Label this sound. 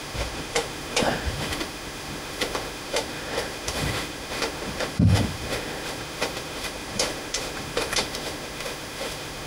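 wrench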